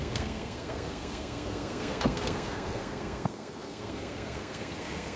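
Typhoon-force wind blowing against a loose sliding glass door, heard from inside as a dense, steady rush of noise. A few sharp knocks break it, the loudest about two seconds in, and the rush eases slightly in the second half.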